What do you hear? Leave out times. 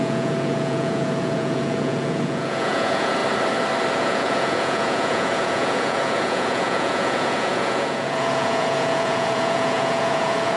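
Heavy truck engine running with a steady whine.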